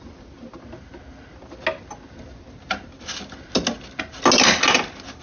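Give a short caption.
Hands working on parts inside a refrigerator's machine compartment: scattered small clicks and taps.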